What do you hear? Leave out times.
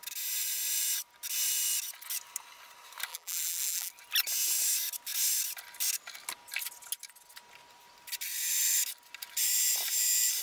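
Workshop handling sounds from a plywood bin cabinet and its hardware: a run of knocks, clicks and metallic rattles as the cabinet and tools are moved about.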